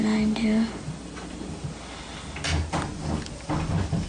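A girl's voice holds a short drawn-out sound for about the first second. Then come a few faint taps and rubs of a hand working glitter onto a paper drawing, the clearest near the end.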